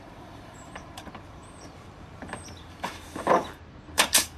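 Pneumatic coil nailer firing collated nail screws through AdvanTech subfloor into the joists: a few sharp shots in the second half, the last two in quick succession.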